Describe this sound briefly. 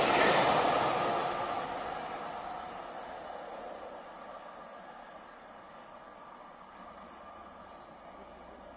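Coaches of a steam-hauled train rushing through a station at speed with a loud rolling rumble.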